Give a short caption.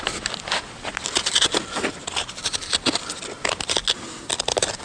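A knife shaving and cutting wood and birch bark.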